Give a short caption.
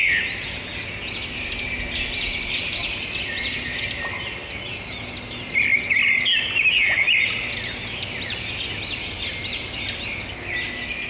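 Birds chirping and singing.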